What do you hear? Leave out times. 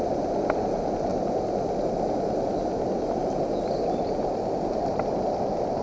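Steady rushing of river water pouring over the dam's spillway, an even low roar with no change.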